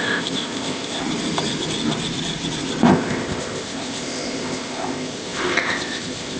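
Hard pastel stick ground against a fine metal mesh sieve, a faint steady scratching as the chalk is rubbed through into powder. A single short thump about two and a half seconds in.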